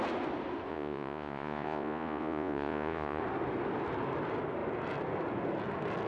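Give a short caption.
F/A-18 Hornet jets flying past.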